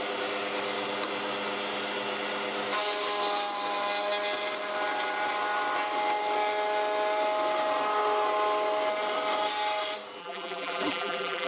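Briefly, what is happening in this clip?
Table-mounted wood router running steadily at full speed with a high whine while wooden strips are fed past the bit to lightly chamfer their edges. The cutting changes the sound over two long passes, each ending in a brief dip.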